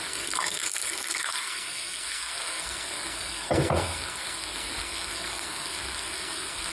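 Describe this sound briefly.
Brief crackling sizzle of food in a hot stainless steel pan.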